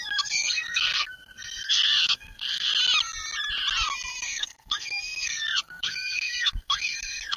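Peregrine falcon chicks begging with repeated high-pitched calls while an adult feeds them. The calls come in runs of about half a second to a second with short breaks between.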